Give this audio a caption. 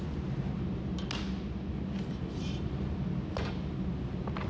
Soundscapes > Indoors
The sound of a drawing studio.